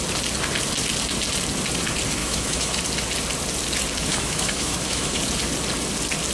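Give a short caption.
Steady rain falling during a thunderstorm, a dense patter of drops.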